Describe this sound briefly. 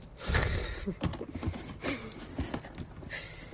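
A run of scattered knocks and scuffles.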